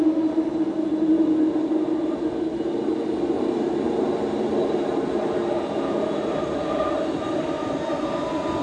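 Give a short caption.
Barcelona Metro Series 4000 train, unit 4069, running through a tunnel, heard from inside the car: a steady rumble of wheels on rail with motor whine.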